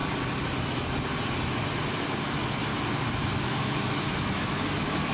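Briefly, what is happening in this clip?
Diesel engines of heavily loaded MAN TGS 40.440 trucks running steadily at low revs as they crawl up a steep, narrow road, with small shifts in the engine note.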